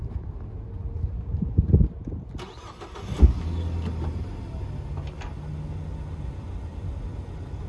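Car engine idling: a steady low hum that sets in about three and a half seconds in, just after a sharp knock.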